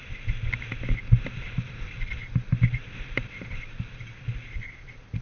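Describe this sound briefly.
Mountain bike riding down a leaf-covered dirt forest trail: the bike rattles, with frequent sharp knocks as it hits bumps, over a continuous rushing noise.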